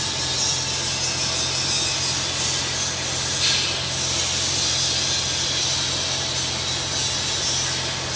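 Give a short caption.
Double-wire chain link fence weaving machine running.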